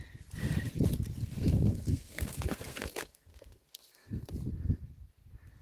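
Irregular rustling and handling of a woven plastic sack as cut Eremurus leaves are pushed into it, in two stretches with a short lull between them.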